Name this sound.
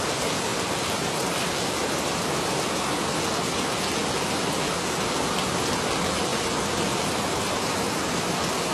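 hiss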